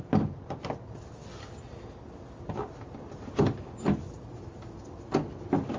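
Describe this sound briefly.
Plastic clunks and knocks from a BMW 328i's air box housing being worked loose and lifted in the engine bay: a dozen or so separate sharp knocks at irregular intervals.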